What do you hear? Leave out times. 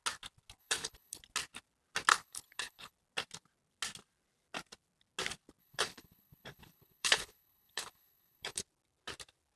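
Spring-loaded jumping stilts clacking on asphalt with each stride.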